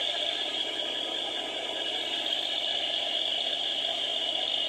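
1970 Chevrolet pickup's engine running hard with the rear tyres spinning in a burnout, a steady harsh noise with a constant high whine and little bass.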